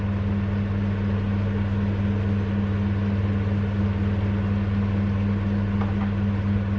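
Kitchen range hood fan running steadily, a low electric motor hum under an even rush of air.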